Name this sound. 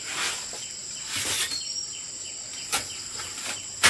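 insects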